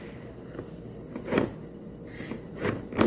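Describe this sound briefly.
Cardboard headphone box handled and opened by hand: irregular scrapes, rubs and taps of cardboard.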